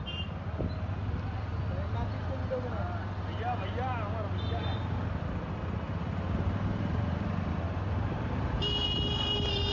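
Road traffic heard from a moving vehicle: a steady low rumble of engines and tyres, with short horn beeps near the start and about four and a half seconds in. A longer, louder horn blast comes about eight and a half seconds in. Voices are heard briefly over the traffic.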